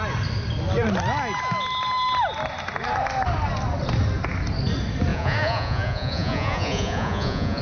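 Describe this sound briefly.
Basketball dribbling and sneakers squeaking on a hardwood gym floor.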